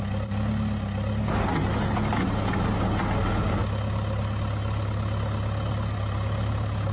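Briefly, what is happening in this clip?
Vehicle engine sounds in three spliced pieces: a steady idling engine.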